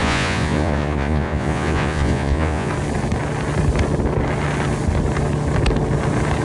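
A boat's motor runs steadily under way over calm sea, with wind rushing over the microphone and occasional short thumps.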